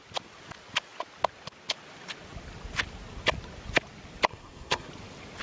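Wooden pestle pounding shredded green mango and chilli in a mortar: a steady run of knocks, about two a second.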